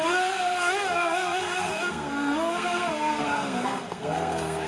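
Racing ride-on lawnmower engine revving hard, its pitch rising and falling as the throttle is worked through the corners. About four seconds in, the pitch dips and a deeper engine note comes in.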